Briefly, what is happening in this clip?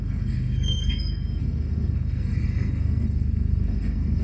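Loaded freight train of tank cars rolling past, heard from inside a car: a steady low rumble, with short high wheel squeals now and then.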